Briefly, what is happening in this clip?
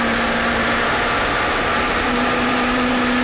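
Suzuki Hayabusa Gen 2's 1340 cc inline-four engine running at a steady cruise, its note rising and falling gently with the throttle.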